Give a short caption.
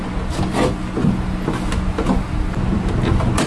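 Irregular clicks, knocks and rattles of the plastic housing and parts of a tower air cooler being taken apart by hand.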